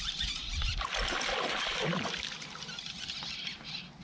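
Soft water and tackle noise as a hooked bass is played on a bent rod from a boat, with a few short voice sounds about one and two seconds in; the sound dies away toward the end.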